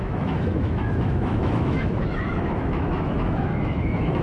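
Big Thunder Mountain Railroad's mine-train roller coaster running along its track at speed: a loud, steady rumble of the cars' wheels with a rattling clatter.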